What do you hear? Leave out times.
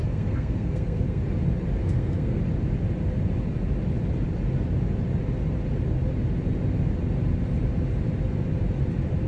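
Airliner cabin noise while the plane moves along the ground: a steady jet-engine drone and deep rumble.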